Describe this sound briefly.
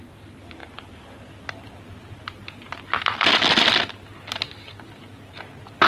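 Plastic snack wrapper crinkling and tearing as a mini Oreo packet is opened by hand.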